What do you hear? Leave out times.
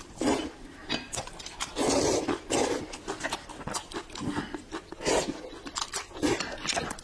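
People eating noodles close to the microphone: loud slurping of wide buckwheat noodle sheets, with chewing and lip-smacking in many short, irregular bursts.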